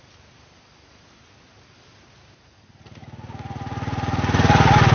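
A steady high insect buzz over quiet forest, then a small motorbike engine coming in about three seconds in and growing steadily louder as it nears, loudest near the end.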